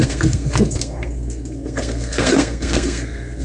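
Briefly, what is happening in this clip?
Plastic mailing package crinkling and rustling as it is handled and opened by hand: irregular rustles with a few sharper crackles.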